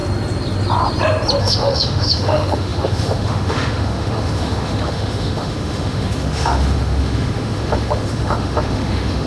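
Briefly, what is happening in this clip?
Hen clucking in short, spaced calls, with a few small high chick peeps, over a low steady rumble and a thin steady high whine. The hen is crouched over her chicks with a cobra close by, so these are likely warning clucks.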